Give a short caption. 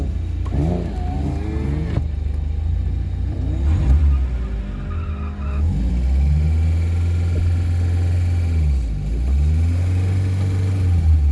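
Car engines revving in a series of blips at standstill on a drag-strip start line.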